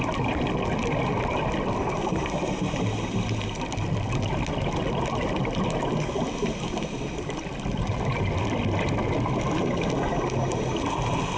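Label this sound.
underwater ambience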